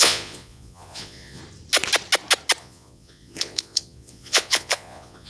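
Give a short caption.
A person clicking their tongue to drive a loose horse on.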